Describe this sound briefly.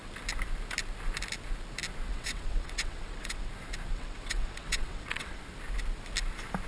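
Mountain bike ridden over rough ground.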